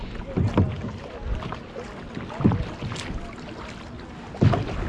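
Kayak paddle strokes: the blade dipping and pulling through the water three times, about two seconds apart, the last stroke the loudest, with small splashes and gurgles of water between strokes.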